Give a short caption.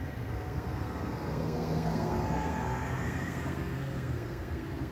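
A car passing on a nearby road.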